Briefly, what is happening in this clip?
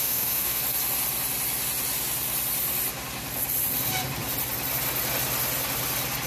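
Homemade bandsaw mill running steadily as its blade rips a teak log lengthwise.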